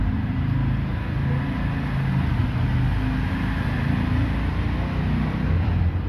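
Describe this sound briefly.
Steady low rumble with a fainter hiss above it, holding at an even level.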